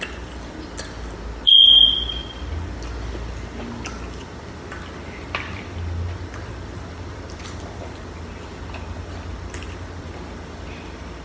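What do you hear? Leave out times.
Tableware and food being handled at a meal, in a quiet room.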